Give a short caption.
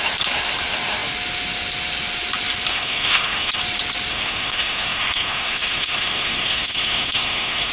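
Irregular light clicks and clatter of books and small objects being handled and set on a shelf, coming in scattered clusters over a faint steady hum.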